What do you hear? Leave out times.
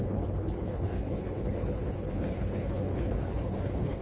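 Steady road and engine noise inside a car's cabin while cruising on an asphalt highway, a continuous low drone with no sudden events.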